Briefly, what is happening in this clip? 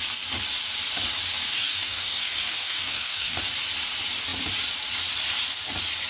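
Chicken breast pieces sizzling in hot oil in a frying pan, a steady hiss. A spatula stirs and turns them throughout, with frequent short clicks and scrapes against the pan.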